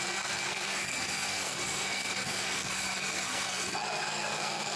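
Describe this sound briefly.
Electric drill running steadily, spinning the threaded screw of an old watchmaker's vise in its chuck while sandpaper is held against the threads.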